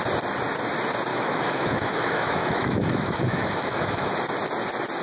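Hail and rain pelting asphalt: a steady hiss dotted with sharp ticks of hailstones striking, with a couple of louder knocks about three seconds in.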